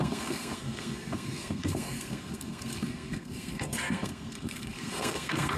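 Scattered clicks and knocks of hands and a landing net working against a kayak as a hooked bass is handled in the net, the sharpest knock just after the start, over a low rumble.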